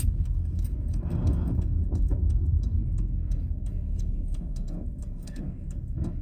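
Steady low road and engine rumble inside a moving Chrysler sedan's cabin, easing a little around the middle as the car slows, with the bunch of keys hanging from the ignition jangling in light clicks throughout.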